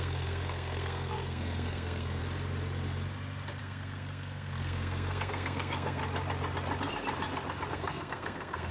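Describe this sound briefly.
Bulldozer's heavy diesel engine running, its pitch and loudness shifting several times as the load changes.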